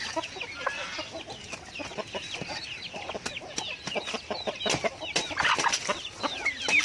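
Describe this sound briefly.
Chickens clucking and calling as they forage, over many short taps and scratches.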